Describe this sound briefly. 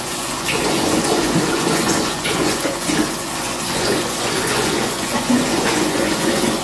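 Kitchen sounds.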